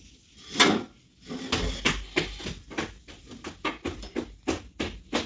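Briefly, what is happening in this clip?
Children moving about a tiled classroom.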